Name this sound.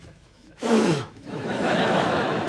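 audience laughter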